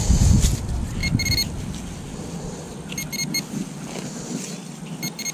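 A handheld metal-detecting pinpointer beeps in three short bursts of rapid high beeps, about two seconds apart, as it is probed into a freshly dug hole, signalling a metal target close by. At the start, a digging knife cuts into the turf with a crunch of soil and roots.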